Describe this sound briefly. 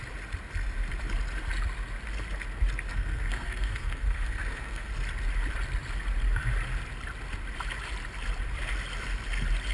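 Steady rush of river water.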